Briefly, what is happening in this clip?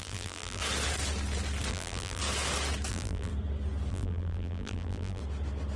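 Kitchen handling sounds.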